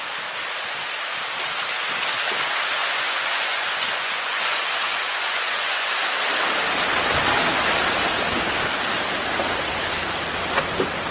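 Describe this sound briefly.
Sea waves washing against a rocky shoreline, a steady rushing hiss that slowly grows louder.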